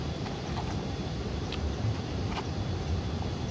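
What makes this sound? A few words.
ambient noise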